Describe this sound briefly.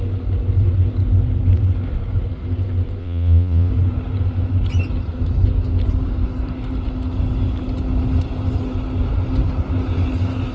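An engine running steadily, with a low rumble and a held hum that drifts only slightly in pitch.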